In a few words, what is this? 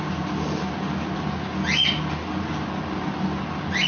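parrot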